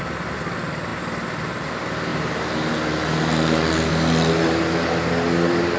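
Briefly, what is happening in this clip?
Small single-cylinder petrol engine running steadily as it drives a mini cement mixer's drum through a belt and pulley.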